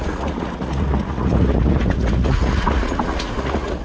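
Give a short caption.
Titanium hardtail mountain bike descending dirt singletrack: tyres rolling over dirt and fallen leaves, the bike rattling and knocking over bumps, with wind buffeting the microphone.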